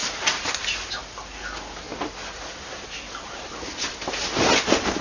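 Fabric rustling as a pair of overalls is handled and pulled on, with scattered light rustles that grow denser and louder near the end.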